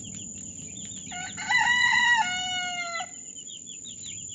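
A rooster crows once, about one and a half seconds in: a loud two-part crow of about two seconds, the second part lower and falling. Under it, week-old chicks peep steadily.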